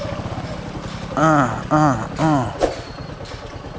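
Motorcycle engine running at low speed with a steady, even putter on a rough muddy track. About one and a half seconds in, a man's voice goes "aa, aa, aa" three times.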